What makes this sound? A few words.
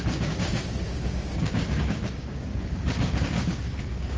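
freight train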